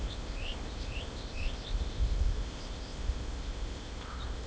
Kelling Heath, Unnamed Road, Holt, UK - Kelling Heath by Ali Houiellebecq
Listening to birds - mainly wood pigeons - in the June sunshine during Lockdown in North Norfolk in the UK. Recording made by sound artist Ali Houiellebecq.